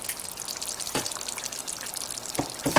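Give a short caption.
Oxtail stew simmering in a pot, a steady low bubbling.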